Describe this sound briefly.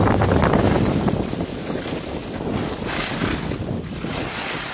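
Wind rushing over the microphone of a camera carried by a moving skier, mixed with the hiss of skis carving turns on snow.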